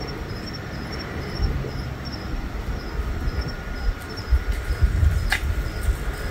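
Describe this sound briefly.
Insects chirping: a high chirp repeated evenly over and over, with a steady high trill beneath it and a low rumble.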